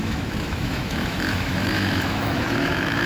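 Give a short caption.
Street traffic.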